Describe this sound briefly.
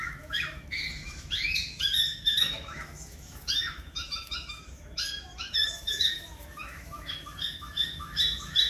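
Cockatiels chirping and chattering in a cage.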